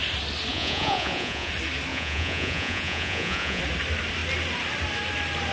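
Water from a tiered stone fountain falling from its basins and splashing into the pool below, a steady rushing hiss, with people's voices talking in the background.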